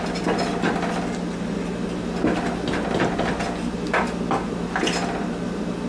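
Wooden spoon stirring thick palm nut soup with meat in a stainless steel pot, giving light knocks and clicks against the pot every second or so, over a faint steady hum.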